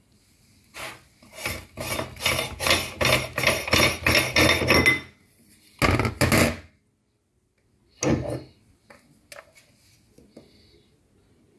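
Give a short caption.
Metal meat grinder parts being taken apart by hand: the cutting plate and knife knock, scrape and clank against each other, the wooden base and the steel tray.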